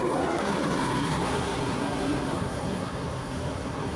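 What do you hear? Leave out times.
Street traffic: a car passes close by.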